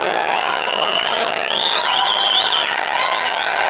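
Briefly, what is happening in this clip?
Boxing arena crowd chattering and calling out, many voices overlapping in a steady hubbub with no single clear speaker.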